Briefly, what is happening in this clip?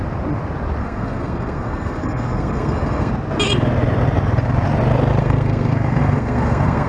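Street traffic with cars, minivans and motorcycles passing.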